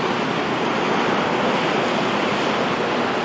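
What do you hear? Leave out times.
Boeing 929 Jetfoil hydrofoil ferry running foilborne on its gas-turbine water jets: a steady rush of water spray and air.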